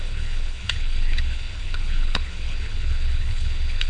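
Several sharp slaps of a volleyball being struck by hands during a rally, the loudest a little past two seconds in and near the end, over a low rumble of wind on the microphone.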